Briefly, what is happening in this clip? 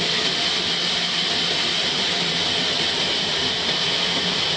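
Horizontal band sawmill running and sawing lengthwise through a long log: a steady high-pitched hiss of the band blade in the wood over the machine's running noise, unchanging throughout.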